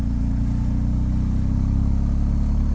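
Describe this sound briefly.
BMW R1250 GS motorcycle's 1254 cc flat-twin boxer engine running under way, a deep steady exhaust note whose pitch shifts a few times.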